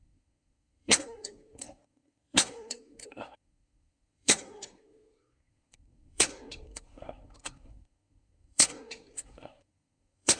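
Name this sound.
air rifle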